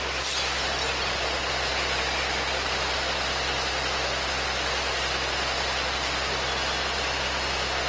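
Diesel engines of parked fire trucks running steadily, a deep hum under a constant loud rush, with one short sharp sound about half a second in.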